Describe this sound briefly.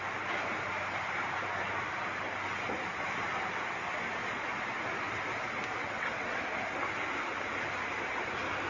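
Fire trucks and water tankers running their engines and pumps: a steady, unbroken din.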